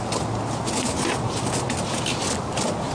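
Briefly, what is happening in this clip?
Metal tire chains clinking and rattling in irregular clicks as they are adjusted and tightened around a car tire.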